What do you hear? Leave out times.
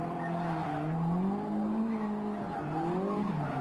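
A drift car's engine revving hard, its pitch swinging up and down again and again over the hiss and squeal of tyres sliding sideways through continuous drifts.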